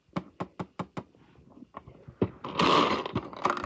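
Plastic toy bingo ball machine being worked to draw a ball: a quick run of about seven sharp plastic clicks, then a loud burst of small plastic balls rattling for about a second near the end.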